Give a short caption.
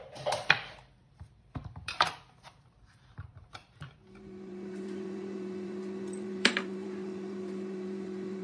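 Knife knocking and scraping through a pumpkin on a plastic chopping board, irregular sharp strokes.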